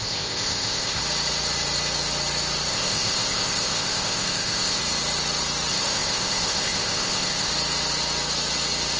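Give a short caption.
Portable bandsaw mill running steadily: the saw head's engine hums while the band blade cuts along a log with a high hiss.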